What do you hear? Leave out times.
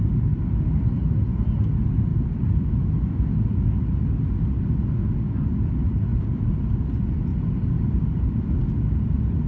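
Steady low rumble inside the passenger cabin of a Boeing 737-800 on approach with flaps extended: its CFM56 turbofans and the airflow over the airframe, with a faint steady hum above the rumble.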